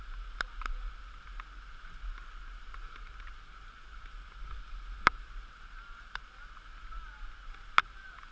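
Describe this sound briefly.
Steady rush of water running down a rocky canyon stream, heard muffled through a waterproof GoPro housing, with a few sharp clicks scattered through it.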